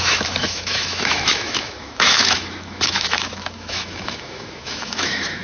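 Old newspaper rustling and crinkling in the hands as it is pulled out and unfolded, in irregular bursts, the loudest about two seconds in.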